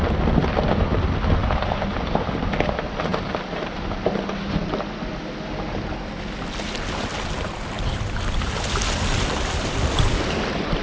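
A vehicle driving slowly through a shallow flooded crossing over bedrock: tyres splashing and hissing through running water over a low engine hum and rumble. The water hiss grows brighter about six seconds in.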